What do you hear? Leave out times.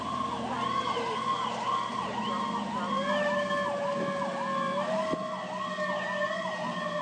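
Fire engine's siren heard from inside the cab.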